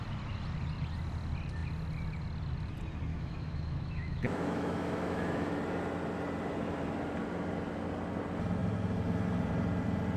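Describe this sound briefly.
Engine of heavy equipment running steadily.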